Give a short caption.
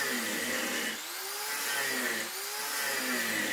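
Handheld electric power sander with a round sanding disc, working a rough wooden plank.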